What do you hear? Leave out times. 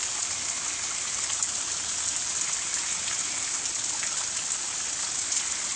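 Steady rain pattering, with many fine drop ticks.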